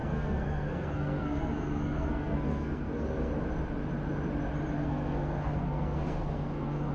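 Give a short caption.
Inside a Kelana Jaya line LRT car, a Bombardier Innovia Metro with linear induction motor drive.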